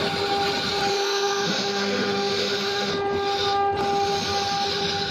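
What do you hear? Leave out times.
Electric wood lathe spinning a block of wood while a hand-held chisel cuts into it: a steady humming whine held at one pitch, under a constant rough scraping of the tool on the wood.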